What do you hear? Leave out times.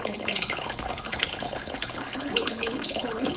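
Kitchen tap running into a stainless steel sink.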